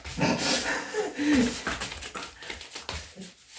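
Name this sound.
dog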